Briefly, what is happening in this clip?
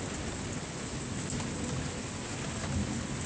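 Steady heavy rain falling.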